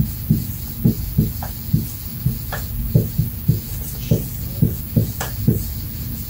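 Green dry-erase marker writing on a whiteboard: a string of short, soft taps and strokes, irregular, about two or three a second.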